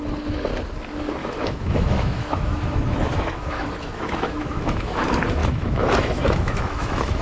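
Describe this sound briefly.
Wind buffeting the microphone over the rumble, rattling and knocking of an electric mountain bike riding over rough trail, with frequent short clacks.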